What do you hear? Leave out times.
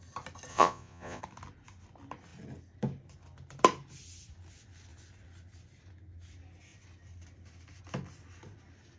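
Hard plastic parts of a DriveMo cordless handheld vacuum being handled, fitted together and set down on a table: irregular clacks and knocks.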